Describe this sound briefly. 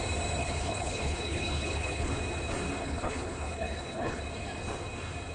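Indian Railways express train pulling in alongside the platform behind a diesel locomotive: a steady low rumble of the locomotive and rolling coaches.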